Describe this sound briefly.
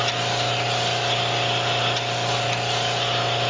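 Manual cylinder honing machine running with rough stones grinding inside a cast-iron cylinder bore of a Willys L134 block under a flood of honing oil. It makes a steady grinding hiss over a constant motor hum.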